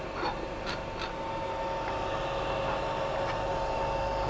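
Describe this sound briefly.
Clicks and knocks of a plastic resin vat being set into a resin 3D printer and its thumbscrews tightened by hand.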